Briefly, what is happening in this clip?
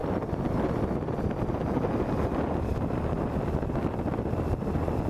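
Triumph Tiger 800 XCx motorcycle, its three-cylinder engine running steadily as it is ridden along a rough dirt track, under a heavy rumble of wind on the microphone.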